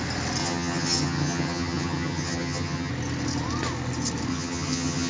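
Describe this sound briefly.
A steady low mechanical hum runs throughout.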